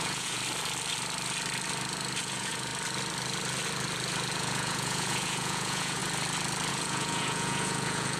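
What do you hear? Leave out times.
Gravely Commercial 12 walk-behind tractor's engine running steadily under load while its brush hog mower cuts through thick brush, the engine note holding even without bogging.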